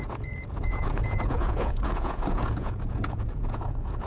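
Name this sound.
car chime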